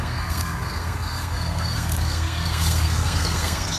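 Insects chirping in a steady, repeated high pulse, with a quicker run of chirps near the end, over a steady low rumble.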